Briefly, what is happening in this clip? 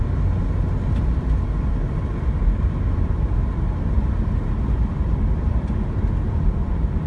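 A 2003 Audi TT heard from inside its cabin, driving slowly at low revs: a steady low rumble of engine and road noise that swells and dips a few times.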